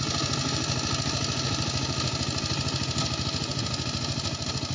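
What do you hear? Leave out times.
Two-wheel power tiller's single-cylinder diesel engine running steadily as it drives across the field, growing gradually fainter as it moves away.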